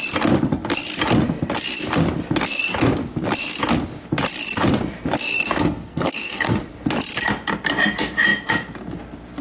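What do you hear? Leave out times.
Socket ratchet wrench clicking as it is swung back and forth to tighten a wheelchair's rear-wheel axle nut.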